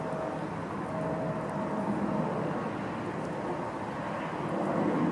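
Jet engine noise of a Boeing 777 airliner flying overhead: a steady rushing noise that grows a little louder about four and a half seconds in.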